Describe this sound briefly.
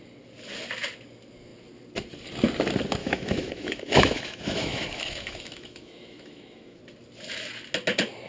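Dry grain being scooped out of a paper feed sack and dumped into a plastic 5-gallon bucket: irregular rattling pours of grain and crinkling paper, in bursts with short pauses between.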